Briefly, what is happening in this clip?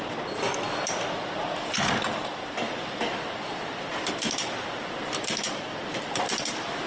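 Steady factory-floor hum with scattered sharp metallic clicks and clacks as engine parts are handled and set into fixtures on an engine assembly line.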